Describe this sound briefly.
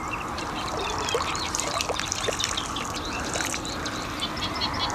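Birds calling, a dense rapid chattering with duck-like calls, growing steadily louder.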